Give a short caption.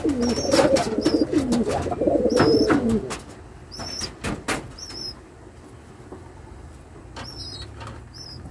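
Domestic pigeons cooing in a loft.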